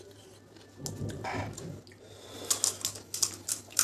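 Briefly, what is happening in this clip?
Close-miked eating of pani puri and raw green chillies: soft wet chewing with scattered crisp crunches.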